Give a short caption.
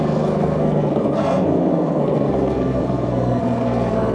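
Chevrolet Chevette's engine revving hard during burnouts and spins, its pitch rising and falling over and over.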